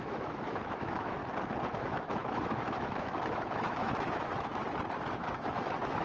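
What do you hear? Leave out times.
Steady rushing background noise with no distinct events.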